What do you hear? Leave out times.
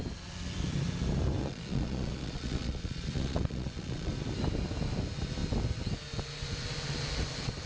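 Xtreem Fly Eye drone's electric motors and propellers heard from its onboard camera: a high whine that rises and falls in pitch as the motors speed up and slow down while the drone manoeuvres, over a heavy rush of wind buffeting the microphone.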